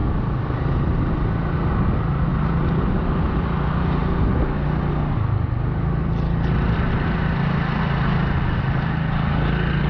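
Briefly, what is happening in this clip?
Motor scooter engine running steadily while riding, under a steady rushing noise.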